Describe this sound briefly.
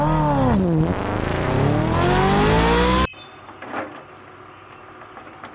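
A motor revving, its pitch swooping up and down several times.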